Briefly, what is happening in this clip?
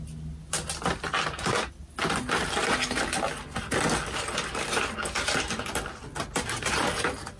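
Small hard plastic doll accessories and their packaging being handled: irregular clicks, taps and rustles.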